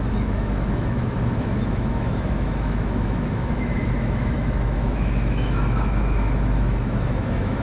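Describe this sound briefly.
Steady low rumble of road traffic on a busy city street, with vehicles running and passing continuously.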